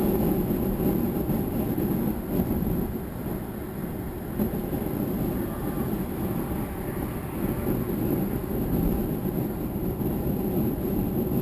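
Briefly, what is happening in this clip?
Steady low rumble of road and engine noise heard inside a car's cabin while driving at highway speed.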